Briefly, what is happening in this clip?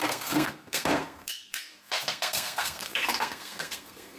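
A dog nosing the lid of a plastic swing-lid bin and handling a crumpled plastic wrapper: irregular clattering and crinkling, with quieter gaps in between.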